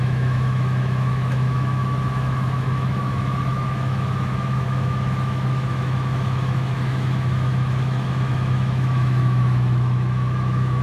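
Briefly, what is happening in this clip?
Tractor engine running steadily under load while it drives a front-mounted mower, heard from inside the cab: an even low drone with a steady, fainter whine above it.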